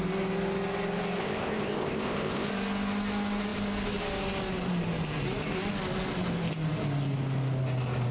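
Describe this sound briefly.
Alfa Romeo 1750 GTV's twin-cam four-cylinder engine racing, heard from inside the cabin.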